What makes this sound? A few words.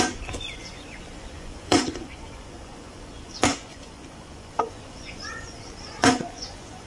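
chopping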